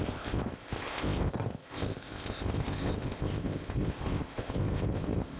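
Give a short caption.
Wind buffeting the microphone on a boat at sea, an irregular rumble mixed with camera handling noise.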